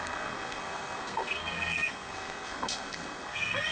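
Domestic cat meowing three times, about two seconds apart, each meow short and high-pitched.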